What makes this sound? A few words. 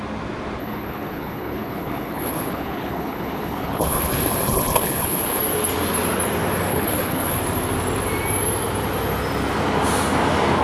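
tram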